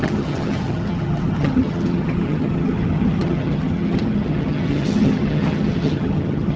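Steady road and tyre noise inside an electric car's cabin while it drives, with a faint rising whine about a second in.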